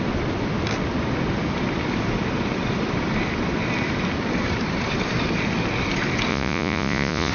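Wind buffeting the microphone over the faint whine of two Axial SCX10 III Base Camp 1/10-scale electric RC crawlers driving over bare rock, with one small click about a second in.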